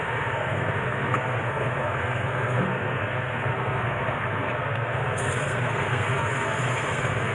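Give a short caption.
Daikon radish sticks deep-frying in hot oil in a frying pan.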